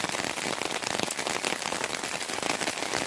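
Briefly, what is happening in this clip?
Steady heavy rain pattering on water and ground.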